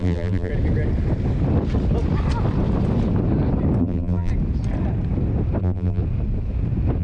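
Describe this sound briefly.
Heavy wind buffeting the microphone over open-ocean water splashing along the boat's side.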